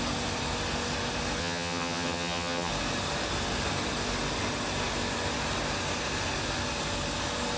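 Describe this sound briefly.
Steady machinery din of a waste-oil hydronic boiler plant running, with its circulating pumps.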